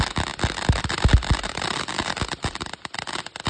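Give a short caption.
Ground fountain fireworks spraying sparks: a continuous loud hiss with crackling pops throughout.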